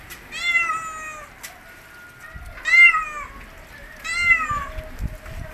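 A domestic cat meowing three times, each drawn-out call rising and then falling in pitch.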